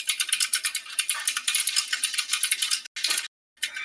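Rapid typing on a computer keyboard: a dense run of key clicks, broken by two short pauses near the end.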